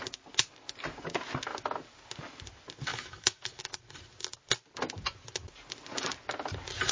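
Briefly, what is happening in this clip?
Handling noise.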